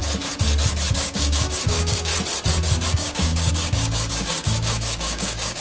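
Brazed tungsten carbide lathe tool bit rubbed back and forth on the 200-grit face of a diamond sharpening plate: a fast, even scraping of about six strokes a second. The bit is being hand-honed to dress its cutting edge.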